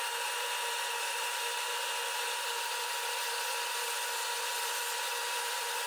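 Wood lathe running with its workpiece spinning: a steady motor whir with a constant whine, unchanging throughout.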